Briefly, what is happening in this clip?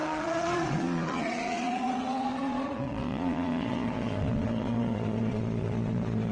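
Lamborghini engine accelerating hard.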